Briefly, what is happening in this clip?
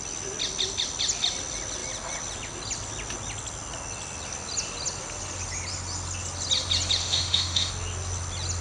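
Outdoor ambience of birds calling in short rapid bursts, over a steady high-pitched drone of insects.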